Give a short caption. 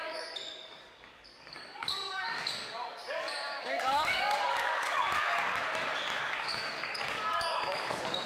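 Basketball being dribbled and bouncing on a gym floor during play, amid indistinct voices of players and spectators in the gymnasium.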